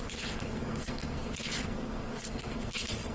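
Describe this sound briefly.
Pages of a paperback book being turned by hand.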